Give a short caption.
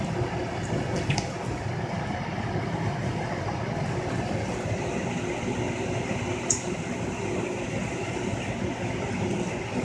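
Cavalier King Charles Spaniel puppy wriggling and rolling on a fabric couch while mouthing and pawing a ball: steady rustling and rubbing.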